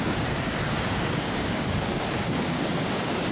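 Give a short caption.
Ocean surf: small waves breaking and washing over the shallows close by, a continuous, steady rush.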